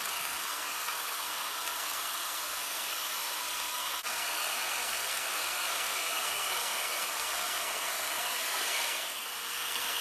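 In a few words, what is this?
chainsaw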